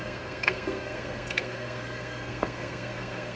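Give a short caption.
Steady hum of a Ninja Foodi Grill's fan running as it preheats, with a few faint light clicks from hands working in a glass bowl.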